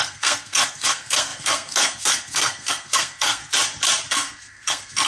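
Hand pepper mill, nearly empty, being twisted to grind pepper into a pot: a sharp click with each turn, about four a second, with a brief pause near the end.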